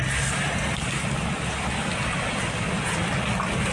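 A car running, with a steady low rumble of engine and road noise.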